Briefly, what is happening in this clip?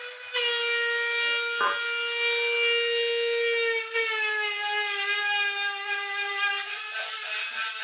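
Dremel rotary tool with a flap-wheel sanding attachment running steadily, grinding powder coat out of the ball-joint bore of a powder-coated A-arm.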